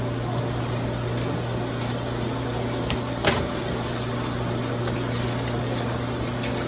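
Kitchen faucet running steadily into a stainless steel sink while raw chicken is rinsed under it in a plastic colander, over a low steady hum. Two light knocks come a little after three seconds in.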